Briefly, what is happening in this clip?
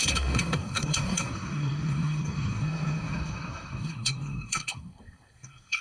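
Metal pipes with crimped ends clinking against each other as they are handled and laid down.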